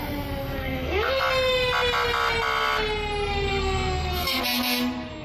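Fire truck siren winding slowly down in pitch, then rising sharply about half a second in and winding down again, with a run of short air-horn blasts between about one and two and a half seconds in.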